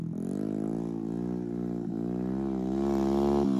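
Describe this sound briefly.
Small motorcycle engine revving up and down over and over.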